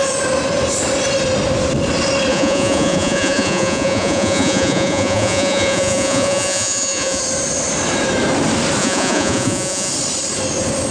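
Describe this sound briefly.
Double-stack intermodal freight cars rolling past at close range, their steel wheels on the rails making a steady rumbling, rattling noise. A sustained wheel squeal rings throughout, with higher squealing tones coming and going.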